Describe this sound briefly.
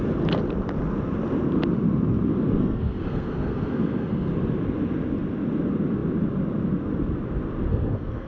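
Whitewater rapids rushing loudly and steadily around a kayak paddling through them. Now and then a splash hits close by.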